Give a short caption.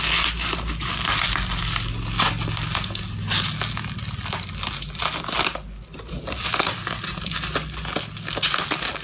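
Bubble wrap and packing tape being torn and crumpled off a cardboard box.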